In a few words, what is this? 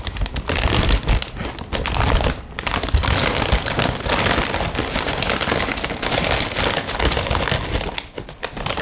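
chip bag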